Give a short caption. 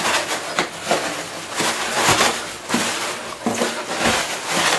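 Loose toilet paper rustling and crumpling as hands rummage through a heap of it, with irregular louder crinkles.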